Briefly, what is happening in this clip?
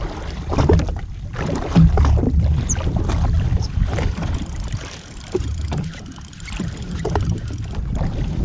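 Wind buffeting the microphone and water sloshing around a drifting jetski.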